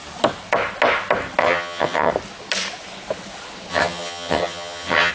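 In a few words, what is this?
wood chopping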